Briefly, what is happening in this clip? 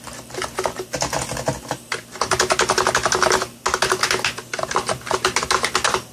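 Fast typing on a Hansung electrostatic capacitive (non-contact) keyboard.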